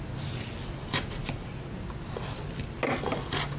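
A few light taps and knocks from handling a pen and a wooden disc on a table while tracing a circle on suede leather, the sharpest about three seconds in.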